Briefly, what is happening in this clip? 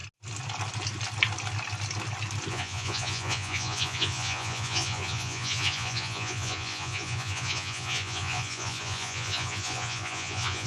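Hot oil in a small pot sizzling and crackling as skewered sempol tahu deep-fry, over a steady low hum.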